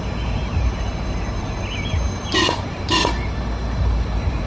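Two short, sharp bursts about half a second apart from a homemade propane rocket test chamber's spark-ignition rig. Each is a brief hiss ending in a snap. The chamber fails to light.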